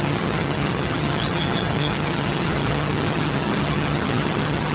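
Steady rush of river water and waterfall, an even roar with no rise or fall. A brief high chirp sounds about a second in.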